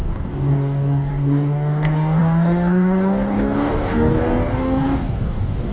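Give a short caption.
Porsche sports car's engine heard from inside the cabin, pulling hard through an autocross run.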